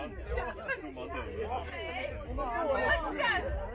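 Several people talking and chattering at once, with a steady low rumble underneath.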